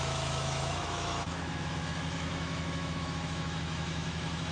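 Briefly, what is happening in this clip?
Engine of a Dingo mini loader running steadily under load as it drives forward and pushes soil with its front blade.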